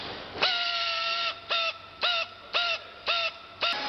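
Hand-held rotary grinding tool on a tyre casing, whining in bursts as it is triggered. Each burst rises sharply in pitch at its start, then holds. One run lasts about a second, followed by five short bursts about twice a second.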